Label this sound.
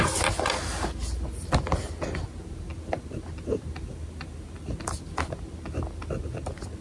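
paper pages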